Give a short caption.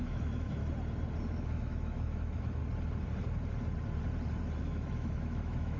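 Dense city traffic heard from a motorcycle: a steady low rumble of engines.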